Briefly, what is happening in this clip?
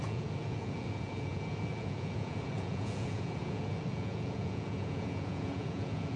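Train running along the line, heard from the driver's cab: a steady rumble of running gear and track noise with a low hum.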